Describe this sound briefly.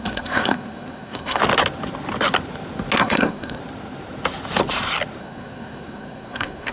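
Wax crayons being rummaged through and picked out of an open cardboard crayon box: rustling of the box and light clicks of crayons against each other and the wooden table, in short bursts.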